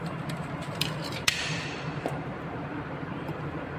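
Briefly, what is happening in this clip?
Steady equipment hum with a faint high beep repeating at an even pace.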